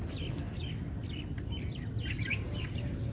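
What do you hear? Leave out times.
Domestic pigeons cooing steadily, with bursts of wing-flapping and scattered bird chirps.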